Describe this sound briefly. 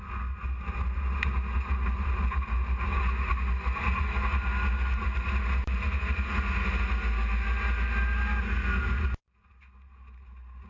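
Race truck's engine running steadily, heard from inside the cab, a loud low drone.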